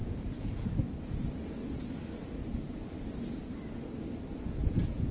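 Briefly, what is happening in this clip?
Wind buffeting the microphone.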